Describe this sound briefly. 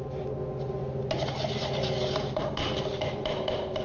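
A paintbrush scratching and rubbing across canvas in two short bursts.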